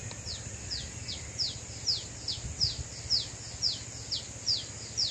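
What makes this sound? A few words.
bird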